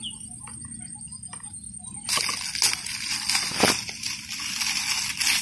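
Dry palm fronds and twigs rustling and snapping as they are broken and packed into a brick stove as kindling. The rustling starts about two and a half seconds in, with two sharp snaps a second apart, the first the loudest.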